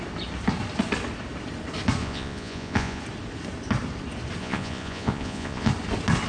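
Basketball bouncing on a concrete court during play: irregular thuds about once a second, with players' footsteps.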